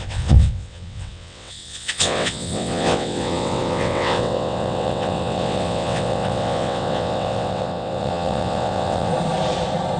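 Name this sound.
motor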